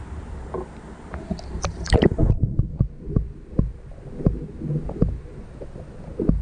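Stream water heard through an underwater camera housing: a low rumble with scattered clicks and knocks, and a dense cluster of sharper clicks about one and a half seconds in.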